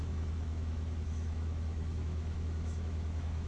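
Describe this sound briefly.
Cessna 152's four-cylinder air-cooled Lycoming O-235 engine and propeller running steadily at low power, heard from inside the cockpit as a loud, even low drone.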